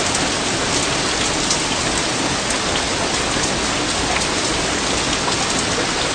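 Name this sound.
rain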